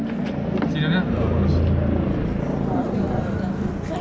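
A helicopter's rotor thudding steadily, swelling a little around the middle and easing off again.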